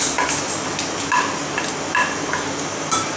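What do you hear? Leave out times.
Wooden spoon scraping and knocking against a plate, pushing fried nuts and dates into a pan of milk.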